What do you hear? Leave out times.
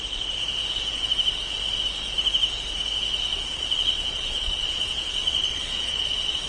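Insects trilling in a steady, rapidly pulsing high-pitched chorus, with faint short higher chirps scattered through it.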